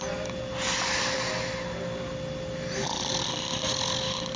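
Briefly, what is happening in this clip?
A man snoring while passed out drunk: two long snores.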